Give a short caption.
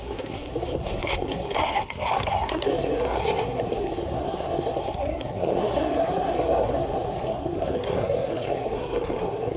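Small electric RC drivetrain whirring steadily, with dry grass and brush scraping and rustling against it as it crawls through snowy grass.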